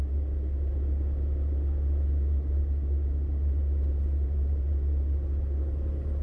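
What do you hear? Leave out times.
Car engine and road noise heard from inside the cabin: a strong low drone whose engine note climbs steadily while accelerating up a freeway on-ramp.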